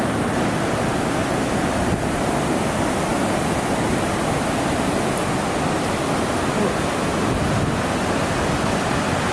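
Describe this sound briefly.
Pacific Ocean surf breaking and washing up the beach in a steady rush.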